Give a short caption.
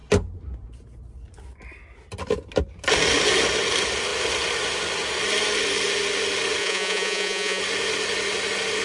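A few knocks and clicks.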